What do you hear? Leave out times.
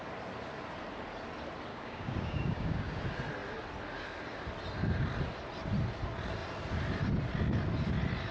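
Wind gusting on the microphone in irregular low bursts.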